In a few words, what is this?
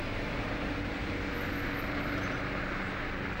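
vehicle engine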